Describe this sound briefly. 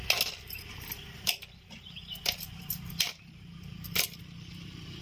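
Scattered sharp clicks and light clinks at irregular times over a steady low hum.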